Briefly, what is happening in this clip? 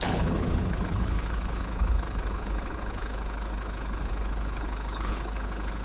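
A steady low engine rumble, like a vehicle idling.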